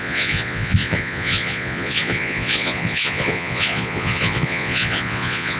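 Footsteps on a dirt and stone path: short light scuffs and clicks about twice a second over a faint steady hiss.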